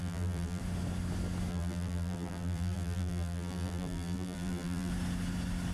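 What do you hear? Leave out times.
KTTA Cummins diesel in a Peterbilt 359 truck running steadily on the road, heard from inside the cab as a loud, even low drone with no change in pitch.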